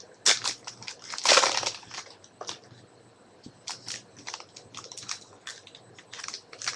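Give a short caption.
Foil trading-card pack wrappers crinkling and being torn open, with cards handled and shuffled, in irregular rustling bursts.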